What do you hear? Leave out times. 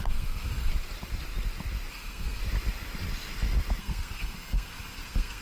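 The Aare flowing fast at high water (about 230 m³/s) past a rocky bank: a steady hiss of moving water under irregular low rumbles and thumps.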